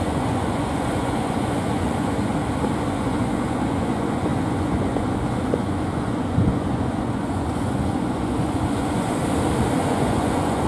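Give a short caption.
Motorised outrigger fishing boat's engine running steadily, a constant low hum under an even noisy hiss.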